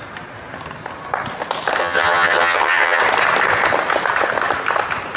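Audience applause: clapping that starts about a second in, builds to its peak near the middle, and dies away near the end.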